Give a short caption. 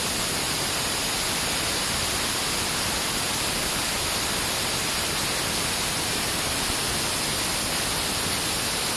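CNC lathe machining a dart barrel.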